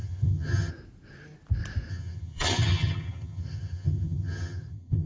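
A slow heartbeat of double thumps, about one every second and a quarter, with breathing between the beats. One rifle shot cracks about two and a half seconds in and rings off.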